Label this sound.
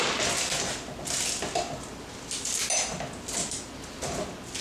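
popcorn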